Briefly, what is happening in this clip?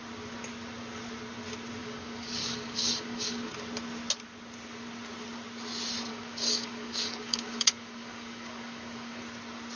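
Short scratchy bursts of rubbing and handling on drawing paper, with a few sharp clicks, over a steady low hum.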